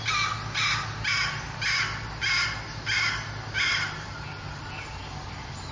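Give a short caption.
Red junglefowl hen calling.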